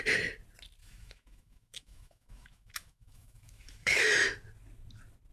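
A woman crying between sentences: a breathy sob trails off at the start, then a few faint clicks, then one loud, sharp breath about four seconds in.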